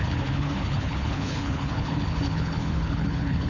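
Engines of a column of armoured military vehicles running steadily, a low, even drone.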